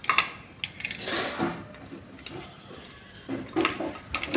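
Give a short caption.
Irregular metallic clicks and clinks of a welding electrode holder's metal jaw, screws and nuts being handled and fitted by hand.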